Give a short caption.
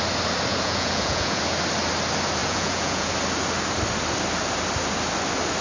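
Fast-flowing river rushing over a rocky bed: a steady, even rush of water with a low rumble beneath it.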